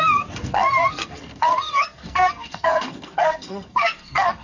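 Pack of deer hounds in a pickup's dog box barking and yelping in a quick string of about eight calls. The dogs are excited, about to be turned loose for a hunt.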